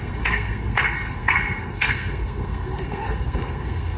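A person clapping their hands, about two claps a second, stopping about two seconds in.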